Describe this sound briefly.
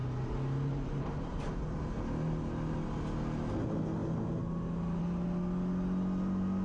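BMW 318ti race car's four-cylinder engine running hard at racing speed.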